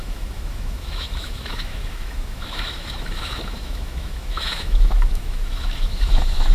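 Sea water sloshing and splashing against the hull and outrigger float of a small outrigger boat, in washes every second or two. Wind rumbles on the microphone and grows louder from about four and a half seconds in.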